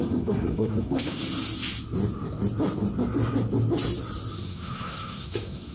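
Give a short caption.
Steel spiral reamer from a tire plug kit being worked in and out of a puncture in an ITP off-road tire's tread, rubber scraping against the rasp in quick, uneven strokes. A few short hissy bursts come in between the strokes. The reaming opens the hole to size for the plug.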